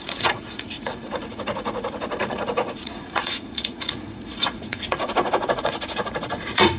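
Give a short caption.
Burnishing tool scratching and rubbing over the backing sheet of a rub-on furniture transfer, with scattered small ticks.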